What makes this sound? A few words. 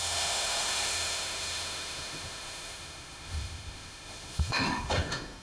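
stove and bowl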